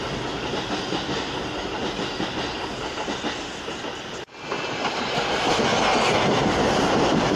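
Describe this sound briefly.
New York City subway train (R142 cars) pulling into the station along the platform and slowing.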